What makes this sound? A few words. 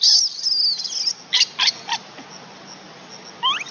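baby monkey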